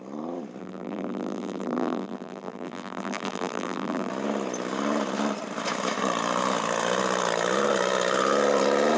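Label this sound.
race car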